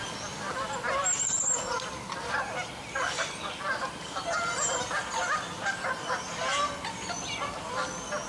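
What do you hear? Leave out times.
A flock of Canada geese and tundra swans calling on the water: a steady chorus of overlapping honks, with three louder, sharper calls standing out.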